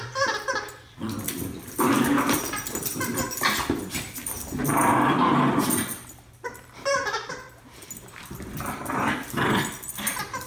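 Two small dogs growling in rough play as they wrestle and tug at a toy, in irregular bursts, loudest about five seconds in.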